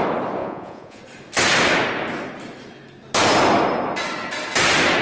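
Three gunshots from a PPSh-41 submachine gun (7.62×25mm Tokarev), spaced about a second and a half apart, each sharp crack followed by a long echoing decay.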